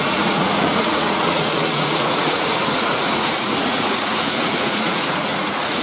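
Several Hornby OO-gauge model trains running round a layout: a steady whirr of their electric motors and wheels running over the track.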